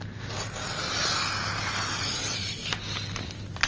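Template Studio's gray cutting blade drawn along the acrylic circle guide, slicing through kraft poster board: a continuous scratchy scraping for about two and a half seconds, then a couple of sharp clicks near the end.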